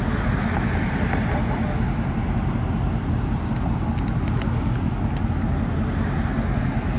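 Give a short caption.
Steady low rumble of a car engine and road noise, even throughout.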